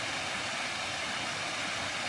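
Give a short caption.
Waterfall: a broad curtain of water pouring over a rock ledge into a pool, making a steady rush of falling and splashing water.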